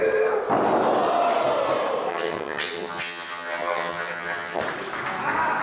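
A wrestler slammed onto the ring mat: one heavy thud about a second in, followed by the crowd shouting and yelling.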